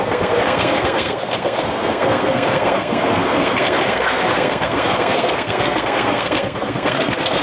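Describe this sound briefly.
Loud, steady wind noise buffeting a bike-mounted camera microphone at road-cycling speed, with constant crackle.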